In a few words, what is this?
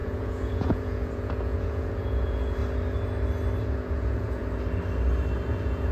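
aquarium filter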